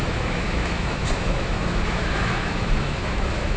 鹽埕區教仁里, Kaoshiung City - Walking in the small roadway
Walking in the small roadway, Traffic Sound
Yancheng District, Kaohsiung City, Taiwan, 13 May, ~21:00